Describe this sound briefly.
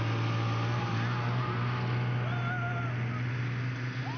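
Four-wheeler ATV engine running steadily.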